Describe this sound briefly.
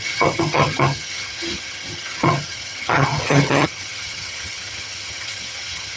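Chicken and vegetable stir-fry sizzling in a frying pan.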